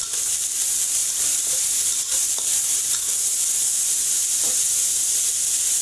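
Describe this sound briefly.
Stir-frying: vegetables and sliced beef sizzling in hot oil in a stainless steel wok, with a metal spatula scraping and clicking against the pan as it stirs.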